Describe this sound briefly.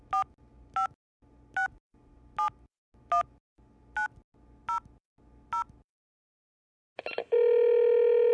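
Telephone keypad tones.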